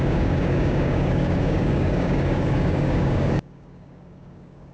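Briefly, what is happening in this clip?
Steady drone of the JMB VL3 Evolution's engine and propeller in flight, heard inside the cockpit, with a strong low hum.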